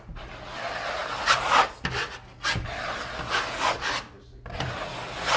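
A 1/8-inch V-notch steel trowel scraping water-based mastic adhesive across a drywall surface, in a series of uneven sweeping strokes with short pauses between them.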